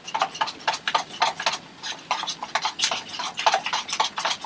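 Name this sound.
stirring fork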